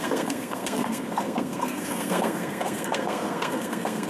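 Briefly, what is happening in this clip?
Pigeons pecking at grain in their feed trays.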